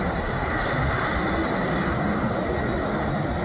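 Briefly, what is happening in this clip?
Boeing 767-300ER freighter's twin jet engines at takeoff power during the take-off roll.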